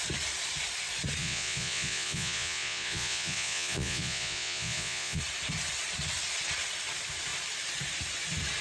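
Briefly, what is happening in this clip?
Ground meat and bell peppers sizzling in a skillet, with a steady frying hiss. A wooden spatula stirs the food, scraping and knocking against the pan in frequent irregular taps.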